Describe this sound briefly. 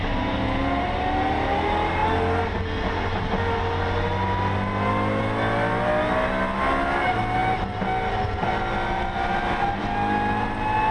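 BMW E92 M3's 4.0-litre V8 heard from inside the stripped race cabin.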